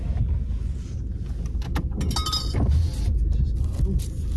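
A steady low rumble with a few light clicks and clinks scattered through it.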